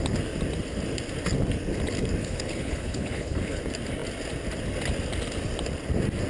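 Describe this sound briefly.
Wind buffeting the microphone and the rumble and rattle of a mountain bike rolling fast over a dirt singletrack trail.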